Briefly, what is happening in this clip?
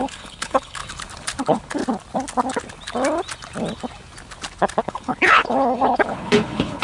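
A flock of backyard hens clucking and calling in short bursts as they crowd round a handful of dried grubs, with many sharp clicks of beaks pecking.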